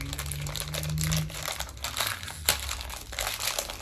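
A small plastic blind-bag wrapper crinkling and tearing as it is pulled open by hand to get at the mini figure inside, in irregular crackles.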